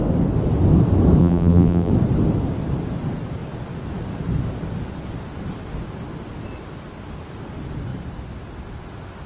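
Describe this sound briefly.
Thunderstorm: low rolling rumble of thunder.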